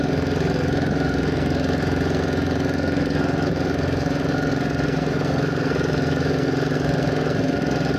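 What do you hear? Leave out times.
The engine of a wooden motorboat running steadily under way, a constant droning note with water rushing along the hull.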